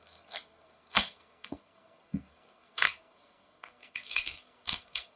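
Plastic back cover of a smartphone being pried and peeled off its frame with an opening pick: a few separate sharp clicks, then a quicker run of clicks and crackles near the end as the heated adhesive lets go.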